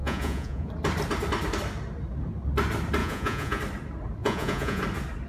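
Water splashing in several short bursts as a snapping turtle paddles in a shallow plastic tub, over a low steady hum.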